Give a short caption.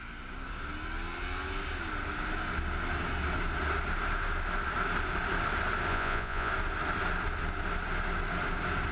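Kawasaki Ninja 250's parallel-twin engine heard from the rider's helmet: first running low and quiet with several sharp clicks.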